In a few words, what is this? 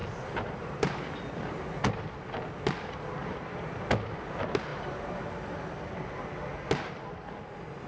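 fireworks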